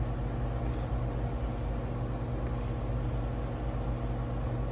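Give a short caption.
A steady low electrical or mechanical hum with a few faint light clicks scattered through it.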